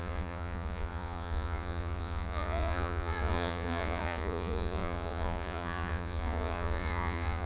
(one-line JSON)
{"title": "Nanjin Road, Shanghai - Store shopping district", "date": "2013-11-30 20:06:00", "description": "walking in the Store shopping district, Walking through the streets of many tourists, Binaural recording, Zoom H6+ Soundman OKM II", "latitude": "31.24", "longitude": "121.48", "altitude": "10", "timezone": "Asia/Shanghai"}